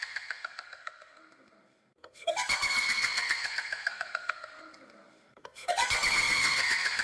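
A loud, rapidly pulsing, voice-like sound that falls in pitch and fades over about two and a half seconds. The identical sound plays three times, starting again about two and a half seconds in and about five and a half seconds in, like a looped comic sound clip.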